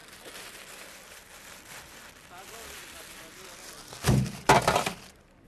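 Two loud, short crackling rustles close to the microphone, about four and four and a half seconds in, over a faint steady outdoor hiss.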